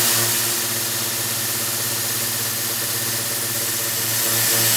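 CNC mill spindle at about 7,000 rpm driving a 1/8-inch carbide end mill through a full-width slot in 304 stainless steel, running steadily without problems. It gives a steady whine with a low hum that pulses about three times a second at times, over the hiss of a Fogbuster mist coolant nozzle.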